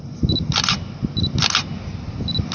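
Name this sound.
clicks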